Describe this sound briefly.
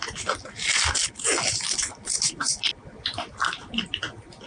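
Close-miked eating sounds of Thai mini durian: wet chewing and biting of the soft flesh, with fingers pulling the pods apart and handling the paper wrappers, in many short irregular clicks and rustles.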